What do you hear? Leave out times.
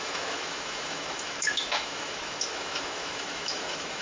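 Water from a kitchen faucet let out at a bare trickle into a mug and the sink.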